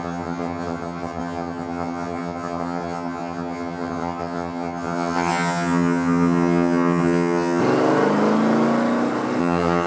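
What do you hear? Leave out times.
Supercharged 565-cubic-inch big-block Chevrolet V8 with fuel injection on an engine dyno, running through open headers.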